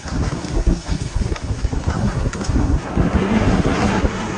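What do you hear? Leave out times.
Mountain bike clattering and rattling over a rough, stony dirt trail at speed, with tyres crunching on dirt and stones in a dense run of irregular knocks. Wind buffets the microphone, giving a low rumble underneath.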